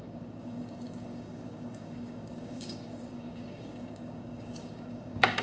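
Lemon half squeezed by hand, faint squelching and juice dripping, over a steady low hum. A sharp knock about five seconds in as the lemon is set down on a plate.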